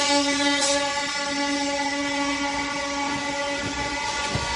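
Train horn sounding one long steady blast, breaking off briefly about four seconds in and sounding again at the end, over the rumble and clack of passenger coaches rolling past.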